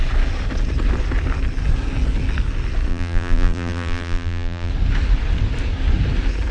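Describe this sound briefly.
A 2019 Santa Cruz Bronson mountain bike riding a dirt trail, with steady wind rumble on the microphone and tyres rattling over loose dirt and rocks.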